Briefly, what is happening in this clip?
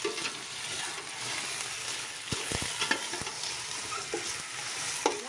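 Raw chicken pieces sizzling in hot oil in a cooking pot while being stirred with a metal spoon, which knocks and scrapes against the pot in scattered clicks.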